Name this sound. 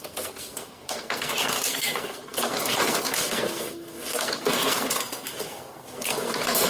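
lawnmower engine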